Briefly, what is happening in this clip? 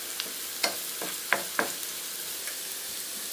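Diced onion sizzling in oil in a frying pan as it is stirred with a wooden spatula, a steady hiss with a few light clicks.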